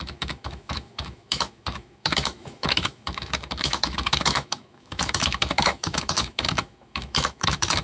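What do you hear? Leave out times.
Typing on a computer keyboard: runs of quick keystrokes with two short pauses.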